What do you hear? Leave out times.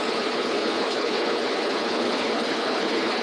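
Steady drone of a city transit bus heard from inside the cabin: engine, running gear and road noise.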